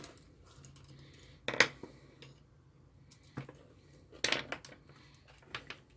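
Soldering-station parts being handled by hand: scattered clicks and light metallic clinks as the iron handle, cable and tips in a zippered case and the power cord are moved. The sharpest click comes about one and a half seconds in.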